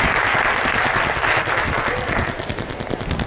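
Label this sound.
applause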